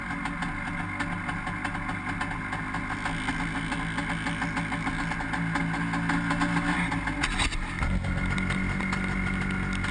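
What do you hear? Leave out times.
Honda Pilot FL400 dune buggy's engine running under throttle as it drives across sand.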